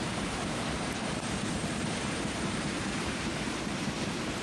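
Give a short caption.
Steady rushing noise of a train running by.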